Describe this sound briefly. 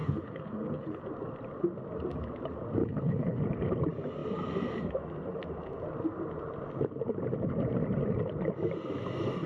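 A scuba diver's breathing through a regulator, heard from an underwater camera.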